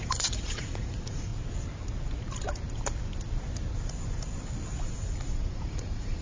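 Pool water lapping faintly at the pool edge, with a sharp knock about half a second in and a few lighter clicks later.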